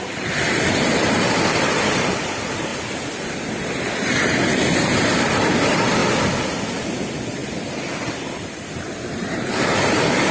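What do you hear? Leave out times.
Sea surf breaking and washing up a pebble beach.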